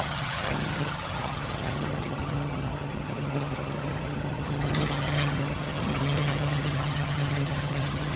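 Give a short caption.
Ford F250 pickup's engine idling steadily.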